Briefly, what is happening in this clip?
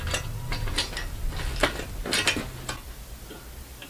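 Scattered metal clicks and clanks of an Alaskan chainsaw mill frame being handled and clamped onto a chainsaw's bar.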